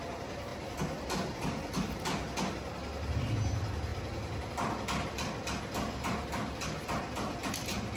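Heavy machinery running with a steady low hum, with irregular knocks and clanks on top that come thick and fast from about four and a half seconds in.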